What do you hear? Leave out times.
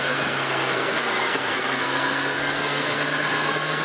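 Suzuki GSX650F's inline-four engine running steadily at cruising speed. Its pitch rises and eases slowly with the throttle, under a steady rush of wind noise.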